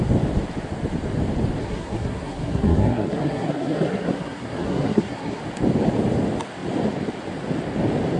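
Strong wind buffeting the microphone: a low rumble that swells and dips in gusts.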